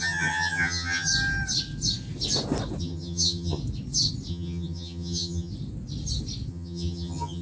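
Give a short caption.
Silkie chickens clucking and their chicks peeping in short high calls scattered throughout.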